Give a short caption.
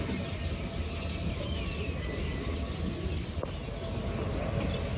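Calm outdoor morning ambience with a steady low background and faint bird chirps.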